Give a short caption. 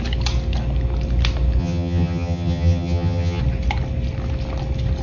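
Two huskies licking soft food off silicone lick mats.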